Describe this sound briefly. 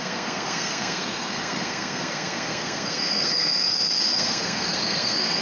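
Passenger train at a station.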